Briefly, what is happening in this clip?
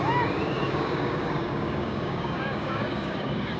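Helicopter flying low overhead.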